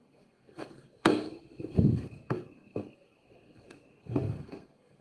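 Aari hook needle being pushed through and drawn back out of taut embroidery cloth while sequins are stitched down. Irregular sharp ticks, with a couple of dull thumps from the stretched fabric.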